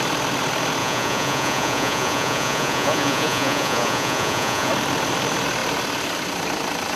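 Steady street noise of idling vehicle engines, with indistinct voices under it and a single sharp click near the end.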